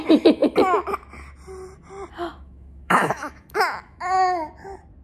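A baby's vocal sounds. A quick run of laughter at the start is followed by short cough- and throat-clearing-like noises and high-pitched squeals.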